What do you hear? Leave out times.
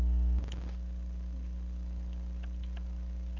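Electrical mains hum picked up by the microphone, which needs the holder's hand as a ground when the camcorder runs on AC power.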